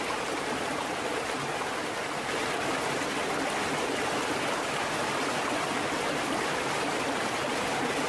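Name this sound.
running water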